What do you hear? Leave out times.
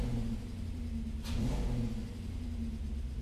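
BMW M62 V8 engine running just after starting, on its first start since the timing chain guide and valley pan gasket replacement. It idles steadily.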